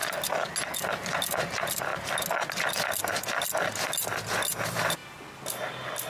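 Stone roller worked on a flat grinding stone (sil-batta), crushing black peppercorns into a wet spice paste: rapid, irregular clicks and crunches of stone on stone and cracking peppercorns. The clicking stops about five seconds in, leaving only a few scattered clicks.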